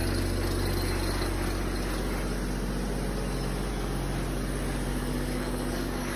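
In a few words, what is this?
construction machinery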